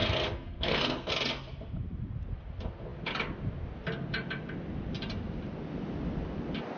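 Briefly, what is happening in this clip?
Milwaukee cordless impact gun hammering as it drives the bolts that mount bucket hooks on a tractor's loader bucket.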